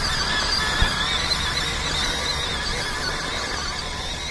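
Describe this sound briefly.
Whine of an MN99S 1/12-scale RC crawler's electric motor and geared drivetrain as it crawls over rock, high-pitched and wavering in pitch with the throttle.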